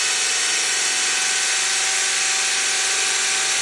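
Cordless drill running at a steady speed, its motor whine over the hiss of a diamond hole saw grinding into a glazed ceramic pot, the bit kept wet with water to stop it overheating.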